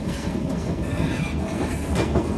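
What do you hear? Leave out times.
Singapore MRT C651 train running, heard from inside the car.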